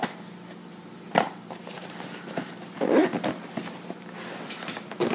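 Handling and rummaging in a fabric medical bag: a couple of sharp clicks or taps, then rustling of fabric and items being moved, loudest near the end.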